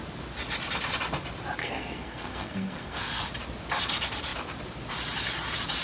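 Stick of charcoal scratching and rubbing across drawing paper in faint, irregular strokes with short pauses between them, blocking in a form.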